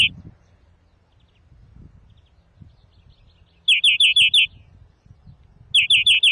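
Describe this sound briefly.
European greenfinch singing loudly.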